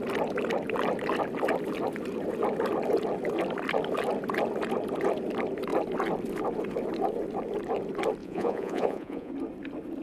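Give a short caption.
A long wooden spoon stirs hot yogurt-and-greens dovga in a large cast-iron pot, sloshing the liquid and knocking against the pot. The soup is stirred constantly and kept from boiling.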